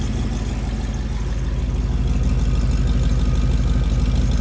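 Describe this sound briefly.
Dodge Durango's V8 idling steadily through a Magnaflow exhaust with aftermarket headers, a deep even exhaust note.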